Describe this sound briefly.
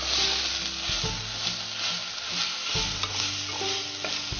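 Freshly added diced onions sizzling in hot oil, stirred and scraped with a wooden spoon.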